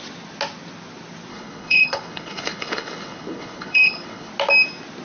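Ratio-tec Soldi Smart Plus banknote detector giving three short, high beeps as its buttons are pressed, each beep confirming a press in the settings menu. Soft clicks of the plastic buttons come between the beeps.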